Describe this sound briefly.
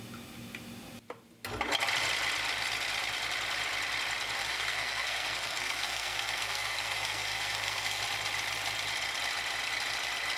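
Benchtop belt sander running steadily while the edge of a leather axe sheath is sanded against its belt.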